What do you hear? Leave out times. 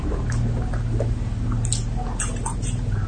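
A person chewing and eating spicy fried instant noodles and rice.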